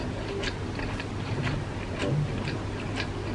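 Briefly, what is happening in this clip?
Close-up eating sounds of a mouthful of yakisoba noodles: chewing and sucking in noodle strands, with scattered wet mouth clicks and smacks.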